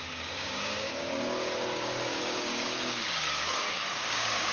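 Jeep Cherokee's engine revving hard as it pushes through deep mud and water, with the splash and wash of the mud around it. The revs climb from about a second in and drop off a little after three seconds.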